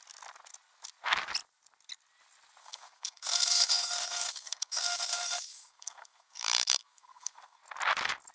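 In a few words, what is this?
jigsaw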